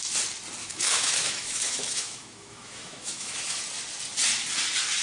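Plastic wrap crinkling and rustling as it is peeled off the back of a new upright hard-floor cleaner, in several bursts with a short lull about two and a half seconds in.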